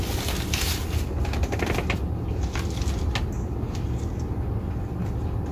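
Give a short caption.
Potting soil poured from a plastic container into cut plastic-bottle planters, pattering and rustling in several short bursts, over a steady low rumble.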